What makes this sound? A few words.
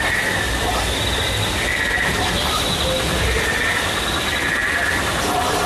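animal call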